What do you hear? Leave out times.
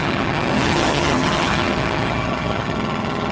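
Modified Harbor Freight Predator 212cc Ghost single-cylinder four-stroke engine, with a stage 5 head, .308 cam and 28 mm Mikuni carb, running on 110 race gas through an open header and muffler. It is blipped again and again.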